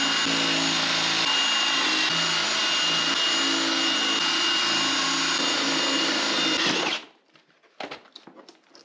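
Ridgid cordless drill running steadily with a twist bit, drilling out the plastic welds that hold a speaker grille into a car door card. It stops abruptly about seven and a half seconds in, and faint scattered clicks and taps follow.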